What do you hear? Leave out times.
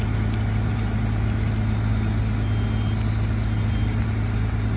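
Fire engine's engine running steadily, a constant low hum that does not change.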